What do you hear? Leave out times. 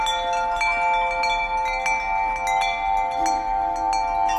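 Wind chimes ringing.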